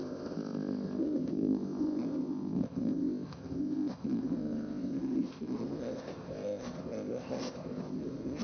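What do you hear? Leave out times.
KTM 300 EXC TPI two-stroke enduro engine revving up and down again and again as the rider accelerates and shuts off over rough terrain, with short dips where the throttle closes.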